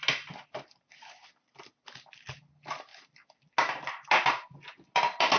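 Metal card tin opened with a sharp clack, then crinkling and rustling of foil hockey-card pack wrappers as packs and cards are handled and torn open. The crinkles are loudest about four seconds in and again near the end.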